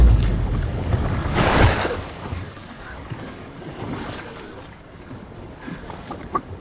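Ocean waves and water washing around a boat, swelling about one and a half seconds in and then fading lower.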